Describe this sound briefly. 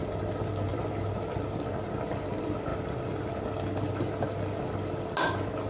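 Steel slotted spoon stirring curry in an aluminium pot, scraping and clinking against the metal in an irregular run of strokes.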